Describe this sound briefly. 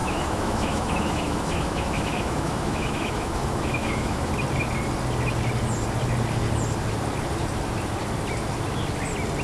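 Steady hiss with scattered faint, short high chirps.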